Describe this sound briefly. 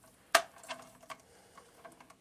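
Small plastic clicks and taps as the face parts of a Snail Shell GN-001 Wolf Armor action figure's head are handled and swapped.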